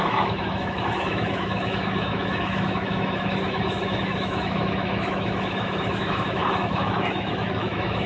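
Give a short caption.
Fire ladder truck's diesel engine running steadily, with a few short, brief sounds over it.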